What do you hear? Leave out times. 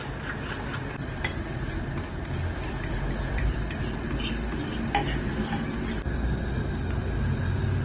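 A utensil scraping and tapping against a bowl as pancake batter is scraped out into a hot, oiled frying pan.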